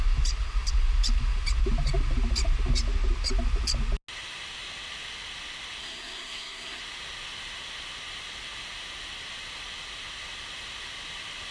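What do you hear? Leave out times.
Small waterfall pouring into a creek pool: a steady, even rushing.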